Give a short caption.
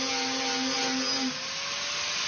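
Angle grinder dressing down weld tacks and welds on a steel floor panel, its motor whine sagging in pitch as the disc is pressed into the metal and picking up again when eased off, over and over.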